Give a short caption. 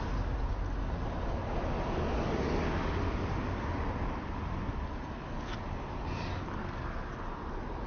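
Road noise heard from a road bike being ridden along city streets: a steady low rumble of wind and traffic.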